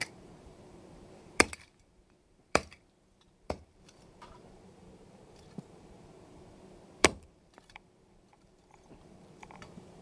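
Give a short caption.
A clock radio being smashed with a hammer.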